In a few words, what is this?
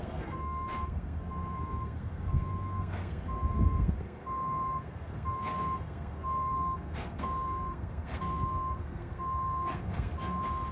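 backup alarm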